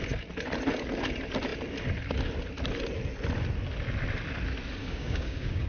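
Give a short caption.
Giant Anthem full-suspension mountain bike rolling fast down a dirt trail.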